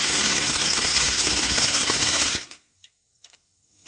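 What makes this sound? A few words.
impact wrench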